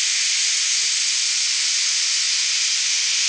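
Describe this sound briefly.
Air hissing out of a Jeep's 33-inch tire through the open valve stem, its Schrader valve core pulled out to deflate the tire completely.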